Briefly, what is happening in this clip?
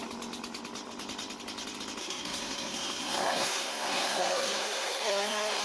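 STIHL MS180C two-stroke chainsaw being pull-started with several separate pulls of the starter cord.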